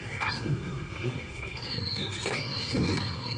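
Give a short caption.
Vegetables being sliced on a bonti, a fixed upright curved kitchen blade: a handful of short, sharp cuts and knocks.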